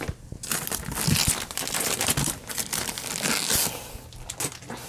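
Crinkling and rustling of cross-stitch kit packaging being handled, with a couple of soft bumps, loudest just after the middle.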